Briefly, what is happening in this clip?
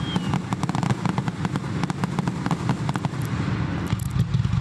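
Aerial fireworks bursting overhead in a dense, continuous barrage of rapid crackling and popping.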